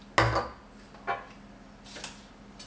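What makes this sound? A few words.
cooking spray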